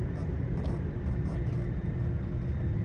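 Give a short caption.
Engine idling steadily, a low rumble with a faint whine that drifts in pitch.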